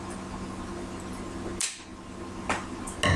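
A sharp snap about one and a half seconds in, then a fainter click and a quick cluster of louder clicks and knocks near the end: scissors cutting into a ballpoint pen's plastic ink tube to take the tip off.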